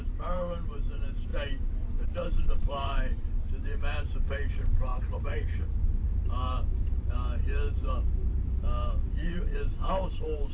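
Speech over the steady low rumble of a vehicle running.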